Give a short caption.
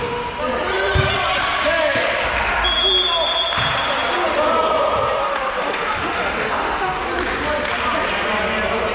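Indoor volleyball play in a reverberant sports hall.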